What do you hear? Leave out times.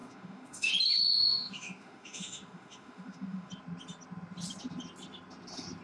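Canaries chirping.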